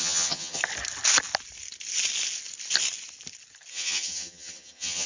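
Footsteps crunching through a thick layer of dry fallen leaves at a slow, uneven walking pace, with a few sharp cracks among them.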